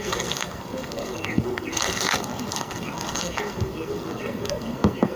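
Plastic bubble wrap crinkling and crackling as it is handled and cut open with scissors, with a loud burst of crackling about one and a half seconds in and two sharp clicks near the end.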